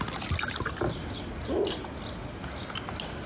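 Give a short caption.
Water poured from a clay jug into an enamel bowl of rice, splashing and gurgling, with the quick knocks of a knife chopping carrots on a wooden board.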